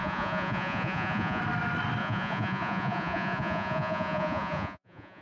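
Stadium crowd cheering and shouting after a goal, a dense steady din with voices held above it, cutting off abruptly about four and a half seconds in.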